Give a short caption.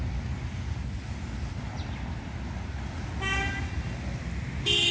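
City street traffic running with car horns honking.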